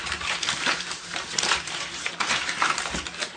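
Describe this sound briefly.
Butter wrapper paper crinkling and rubbing across a ceramic baking dish as the dish is greased, a continuous rustle with many small scrapes.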